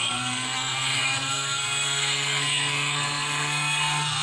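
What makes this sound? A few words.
disc sander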